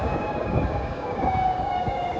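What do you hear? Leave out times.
Outdoor tornado warning sirens wailing, several at once and out of step.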